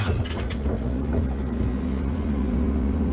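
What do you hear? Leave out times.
Excavator engine and hydraulics running with a steady hum while the RAC 08 stump shear grips and tears roots out of a stump pile.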